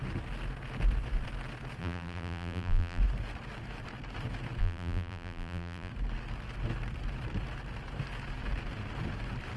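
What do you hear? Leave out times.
Steady hiss of rain on a moving car's windshield and body, mixed with tyre noise on the wet road, heard from inside the car. A few brief low thumps stand out.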